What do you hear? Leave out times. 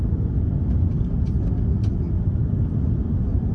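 Steady low rumble of airliner cabin noise on approach to landing: engines and airflow heard from inside the cabin, with a few faint light ticks.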